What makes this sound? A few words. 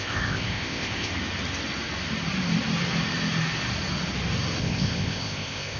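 traffic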